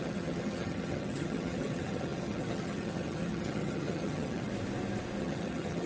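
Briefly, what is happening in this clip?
Steady machine hum with a low drone over a soft hiss, like a kitchen motor running. A few faint light clicks of a spatula against the frying pan.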